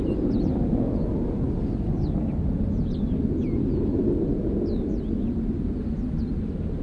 海埔路229巷, Xiangshan Dist., Hsinchu City - On the coast
On the coast, Sound of the waves, Birds sound, Far fighters take off, Binaural recordings, Sony PCM D100+ Soundman OKM II